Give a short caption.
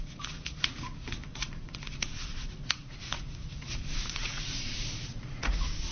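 A sheet of paper rustling, with small crackles, as hands fold it and press down a crease.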